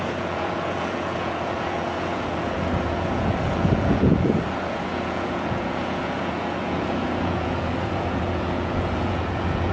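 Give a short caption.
Steady hum of the homemade barrel boat's motor running at speed across the water.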